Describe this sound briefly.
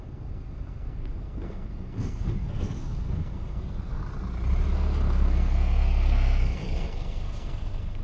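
Road traffic, with a heavy vehicle such as a truck or bus passing.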